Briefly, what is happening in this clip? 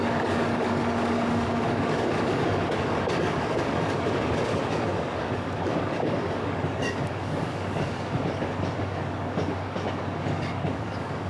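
JR East KiHa E130 diesel railcar passing and drawing away: its wheels clack over rail joints and a steel girder bridge while the diesel engine hums steadily, all fading as the train recedes.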